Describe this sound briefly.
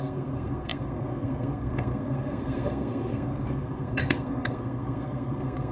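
Metal fork and spoon clinking and scraping against a glass bowl of noodles: scattered sharp clicks.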